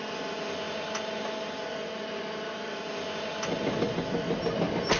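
Seine boat's deck machinery running with a steady hum; about three and a half seconds in it changes to the louder rattling rumble of the hydraulic power block hauling gear, with one sharp metallic clank about five seconds in.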